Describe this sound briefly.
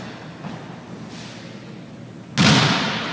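A basketball bouncing on a hardwood gym floor, each bounce echoing around the empty gym.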